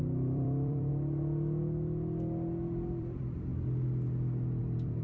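2020 Subaru WRX STI's turbocharged 2.5-litre flat-four running through a Magnaflow Competition catback exhaust, heard from inside the cabin with the windows up. The engine note climbs under acceleration for about three seconds, briefly drops off, then holds steady.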